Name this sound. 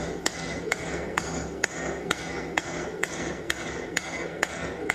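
hammer on anvil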